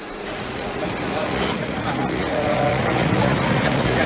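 Roadside background noise of traffic and indistinct voices, growing steadily louder.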